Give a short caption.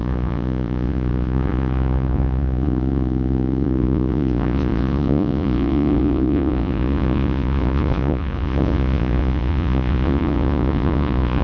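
Motor vehicle running steadily, engine and road noise with a heavy low rumble.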